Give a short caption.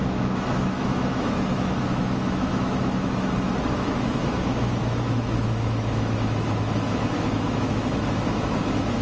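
A Piper PA-28-140 Cherokee's four-cylinder Lycoming engine and propeller, heard from inside the cockpit on final approach and landing, with a steady drone throughout.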